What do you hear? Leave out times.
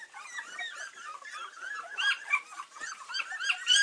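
A litter of two-week-old Airedale terrier puppies whimpering and squeaking: many short, high squeaks overlapping without a break, with several louder flurries.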